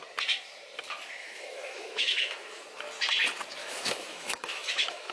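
Starling chick giving about four short, harsh chirps, with a few sharp clicks in between.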